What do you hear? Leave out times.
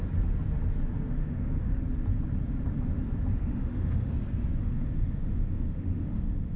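Road and engine noise inside a moving van's cabin.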